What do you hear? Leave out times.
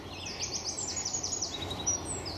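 A flock of Eurasian siskins twittering while feeding.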